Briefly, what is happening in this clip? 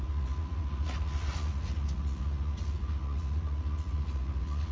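Steady low rumble with a faint, thin steady hum above it and a few light clicks.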